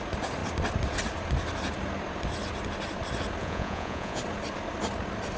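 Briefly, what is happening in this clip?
Chisel-tip marker scratching and rubbing on paper in many short strokes as a drawing is outlined and shaded, over a steady low hum.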